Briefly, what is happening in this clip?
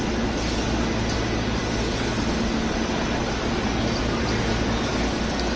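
Steady low hum and rumble of electric trains standing at a station platform, with a few steady low tones under an even noise.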